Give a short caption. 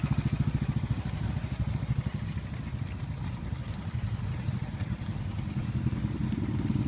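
Several Royal Enfield Bullet motorcycles riding past in a group, their single-cylinder engines thumping in a fast, low beat.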